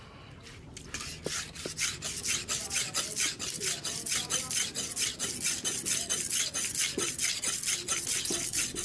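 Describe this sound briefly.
A steel knife blade forged from a plough disc is rubbed back and forth on a flat sharpening stone in rapid, even scraping strokes.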